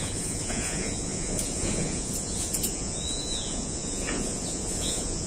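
Steady high-pitched insect buzz, with two short arching calls about three seconds apart and a few faint clicks of a fork and spoon on a plate.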